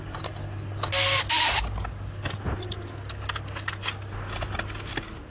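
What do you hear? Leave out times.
Small metal parts and tools clinking and rattling as they are handled, in a few short clusters, over a steady low hum.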